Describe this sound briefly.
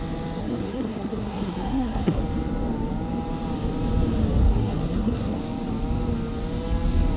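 A motor running with a droning hum whose pitch wavers slowly up and down, over a low rumble of wind on the microphone.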